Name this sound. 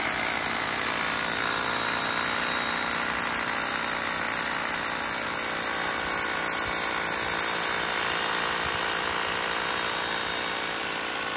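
hammer drill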